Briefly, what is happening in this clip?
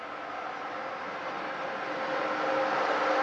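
Passenger trains running across a railway bridge, one after the other.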